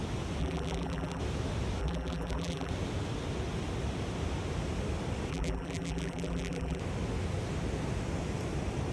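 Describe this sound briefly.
Large waterfall's steady, loud rushing: an unbroken wash of water noise, heaviest in the low end.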